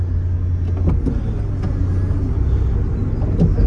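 Mercedes-Benz SL350 Vario hard top folding back into the boot: the roof's hydraulic pump running with a steady low hum and a few faint clicks from the moving mechanism.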